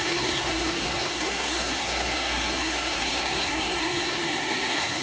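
Steady mechanical hum with one constant tone from a running short path wiped film distillation unit, its pumps and motor going without change.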